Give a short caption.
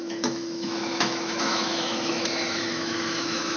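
Lift car travelling.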